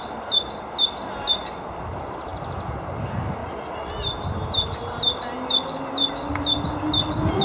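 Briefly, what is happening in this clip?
Great tit singing.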